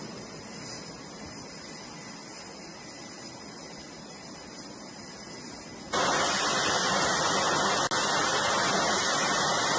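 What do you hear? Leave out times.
Jet engines at full power during catapult launches from the carrier deck.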